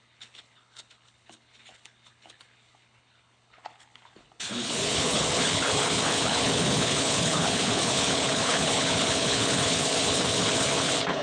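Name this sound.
pressure washer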